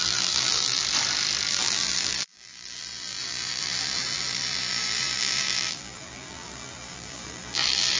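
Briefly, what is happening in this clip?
TIG welding arc on a cracked aluminium alloy wheel rim: a steady electrical buzz with hiss.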